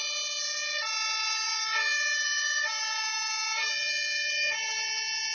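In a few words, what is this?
fire engine siren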